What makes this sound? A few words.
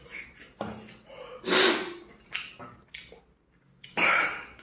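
breathing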